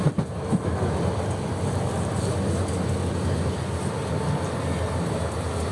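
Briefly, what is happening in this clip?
A tram running, heard from inside the passenger saloon: a steady low rumble of the moving car on its rails.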